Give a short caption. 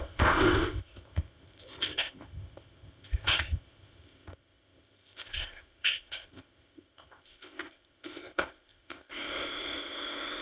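A few clicks and knocks of a Moulinex food processor being handled.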